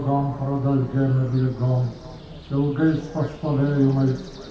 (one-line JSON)
{"title": "Sudeikiai, Lithuania, poetry reading, birds", "date": "2012-06-09 11:00:00", "description": "the churchyard. international poetry festival.", "latitude": "55.58", "longitude": "25.68", "altitude": "149", "timezone": "Europe/Vilnius"}